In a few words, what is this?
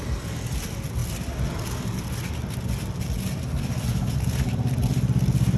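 road traffic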